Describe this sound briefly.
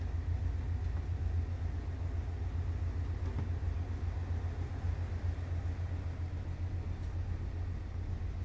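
Volkswagen Bus engine idling steadily: an even, low-pitched running with a fine regular pulse that holds unchanged throughout.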